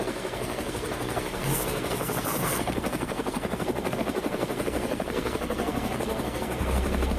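Light helicopter on the ground with its rotor turning: a fast, even rotor chop over a thin, steady high whine.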